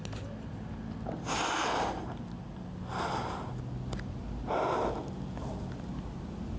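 A man's forceful breaths, three sharp blasts about a second and a half apart, the first the loudest.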